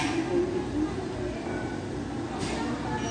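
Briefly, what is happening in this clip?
Indistinct background voices over steady street noise, with three short hissing bursts.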